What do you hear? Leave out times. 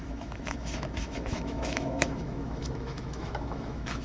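Trading cards being flipped through by hand: soft, irregular sliding and light clicks of card against card.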